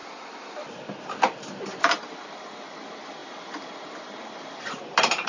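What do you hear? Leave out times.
A compact trim router spins up and runs with a steady high whine while routing wood.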